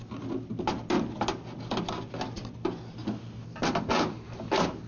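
EC fan assembly being fitted into a sheet-metal evaporator housing by hand: scattered scrapes and clicks, with a few sharper knocks about three and a half to four and a half seconds in as it seats.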